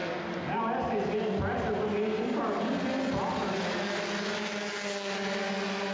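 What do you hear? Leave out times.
Engines of several compact stock cars racing on an oval track, their pitch rising and falling as they pass.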